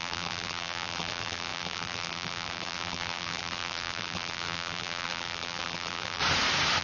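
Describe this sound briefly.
Rushing water of a small mountain stream cascading over granite rocks, a steady splashing hiss.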